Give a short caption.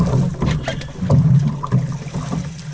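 Wind buffeting the microphone and water slapping against a small fishing boat's hull, an uneven low rumble throughout.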